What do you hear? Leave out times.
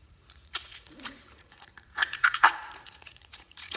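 Hands squeezing, stretching and kneading clear slime, making irregular sharp clicks and snaps as trapped air pops.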